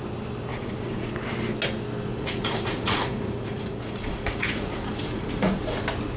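Light kitchen handling noise: a sharp click about two seconds in, then a few soft knocks and clicks, over a steady low hum.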